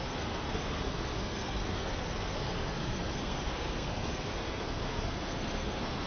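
A fire extinguisher spraying: a steady, even hiss that tails off near the end.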